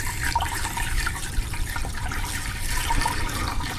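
Apple juice poured from a half-gallon jug into the stainless steel inner pot of an Instant Pot, a steady stream of liquid splashing into the pot as it fills toward the trivet.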